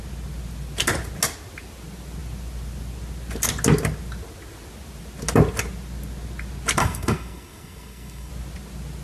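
A handful of faint, sharp clicks and taps, singly or in quick pairs every couple of seconds, over a low steady hum.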